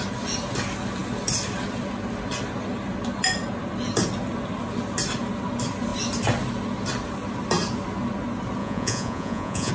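Metal fork stirring beaten egg and sliced bitter melon in a nonstick frying pan, clicking and scraping against the pan at irregular moments, the sharpest knock about three and a half seconds in. A steady low hum runs underneath.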